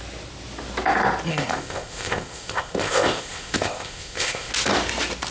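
Natural-fibre rope being drawn and pulled tight through a column-tie cinch by hand: irregular rubbing and rustling of the rope, with two sharp rustles near the end.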